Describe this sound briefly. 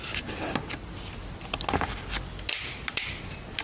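Handling noise on a workbench.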